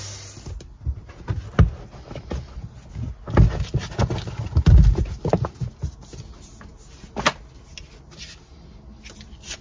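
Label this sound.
vacuum cleaner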